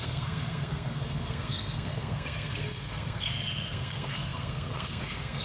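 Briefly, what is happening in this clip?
Birds chirping on and off, many short high calls, some sliding down in pitch, over a steady low rumble of outdoor ambience.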